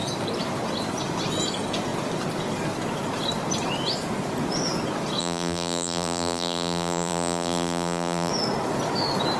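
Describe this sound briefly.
Steady rain falling.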